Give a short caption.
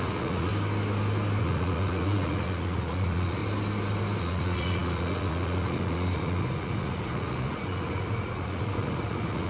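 Large Caterpillar hydraulic excavator's diesel engine running steadily under load as it digs, a constant low drone.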